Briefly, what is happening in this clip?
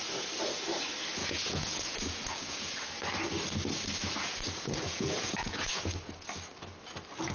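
A Papillon puppy scrambling and tussling on carpet in a game of chase and tug-of-war with a toy.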